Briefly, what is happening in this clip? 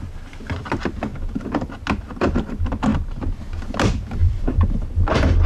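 Hard plastic shifter bezel trim panels being handled and pressed into the center console of a Jeep Cherokee XJ: irregular clicks, knocks and thumps of plastic on plastic.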